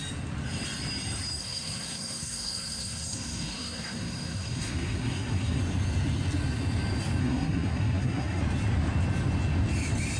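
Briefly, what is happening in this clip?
Double-stack intermodal well cars rolling past at close range: a steady rumble of steel wheels on the rails, with high-pitched wheel squeal coming and going over it.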